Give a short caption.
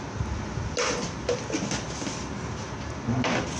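Dishes clinking while rice gruel is served.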